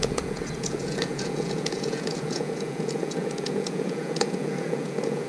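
Twigs crackling as they burn in a homemade rocket stove, with many irregular sharp clicks over the steady hum of the small 12-volt fan forcing air into it.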